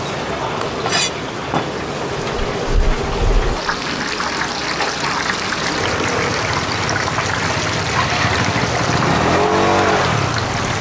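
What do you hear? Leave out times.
Oyster fritters and battered fritters sizzling steadily in a large wok of hot deep-frying oil, with a few sharp knocks of a cleaver on a cutting board and metal utensil clinks.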